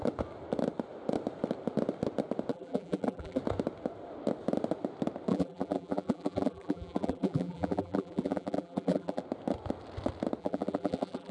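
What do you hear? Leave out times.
Aerial fireworks bursting in a dense, continuous barrage.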